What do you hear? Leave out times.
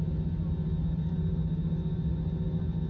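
Airbus A321 cabin noise while taxiing: the jet engines and airflow heard through the fuselage as a steady rumble with a strong low hum and a faint high whine.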